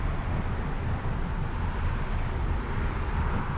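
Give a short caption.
A bicycle riding a trail: wind buffeting the microphone and tyre rumble on the path, with a few sharp knocks from bumps.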